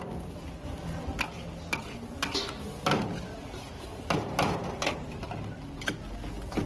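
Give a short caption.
Long-handled steel spatula and ladle clanking and scraping against a large stainless steel wok while tossing a big batch of fried rice, about a dozen irregular metallic knocks over a steady low hum.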